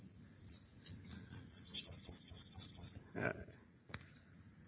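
Bananaquit (sibite) singing: a quick run of about a dozen thin, very high, falling notes for a little over two seconds, followed by a brief low sound and a click.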